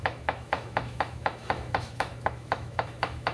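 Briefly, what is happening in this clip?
A kitchen knife rapidly slicing button mushrooms on a plastic cutting board.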